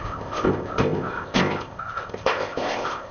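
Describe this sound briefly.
Chickens clucking, many short calls in a row, mixed with several sharp knocks.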